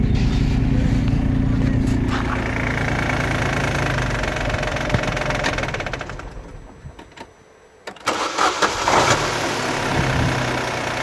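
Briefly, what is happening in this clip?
Opel Z10XE 1.0-litre three-cylinder petrol engine idling steadily just after a start.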